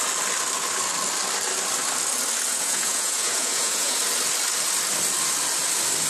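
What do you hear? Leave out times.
Lionel model trains running on the layout's track, a steady, unbroken whirring rumble of motors and wheels on rail.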